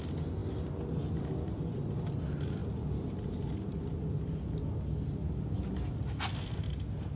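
Steady low hum with two light clicks of hands handling the opened laptop's chassis, about five and a half and six and a half seconds in.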